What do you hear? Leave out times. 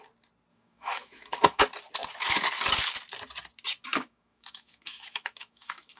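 Small plastic building bricks and minifigure parts clattering and rattling onto a hard tabletop in several bursts of clicks.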